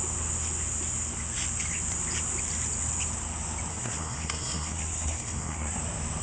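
Puppies rooting through dry leaf litter and twigs, making faint scattered crackles and rustles over a steady low hum.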